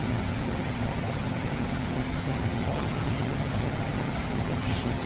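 Steady mechanical hum holding one low fixed tone over a background hiss, with a single short click about two and a half seconds in.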